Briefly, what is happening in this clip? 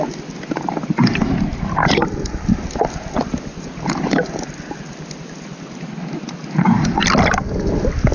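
Water splashing and bubbling around an action camera that is partly or fully underwater, heard muffled through its housing.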